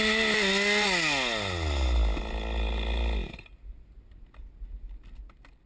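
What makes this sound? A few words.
chainsaw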